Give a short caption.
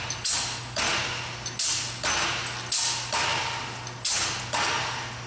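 Graco T1 air-operated drum transfer pump cycling slowly just after being turned on.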